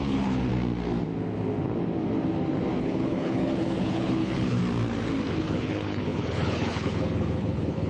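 Single-cylinder Supermono racing motorcycle engine running at low speed as the bike rides up the pit lane and pulls up, its note rising and falling with the throttle. The bike has come in because the carburettor bell mouth has fallen off.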